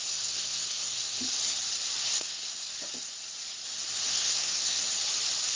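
Chopped onion, ginger and garlic sizzling in hot oil in a stainless-steel kadai as they are stirred with a spatula, frying toward golden brown. A steady high sizzle with one sharp knock about two seconds in; the sizzle grows a little louder about four seconds in.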